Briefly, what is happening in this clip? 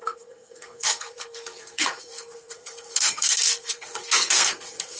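Old glued LED backlight strips being pried and peeled off a TV's metal backlight tray with a flat metal blade.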